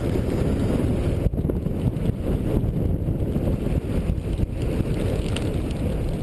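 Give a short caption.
Wind rushing steadily over the microphone of a helmet-mounted camera while skiing downhill, with the skis sliding over snow beneath it.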